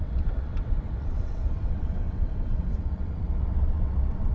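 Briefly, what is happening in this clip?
Steady low rumble heard inside a car's cabin, with no sharp sounds.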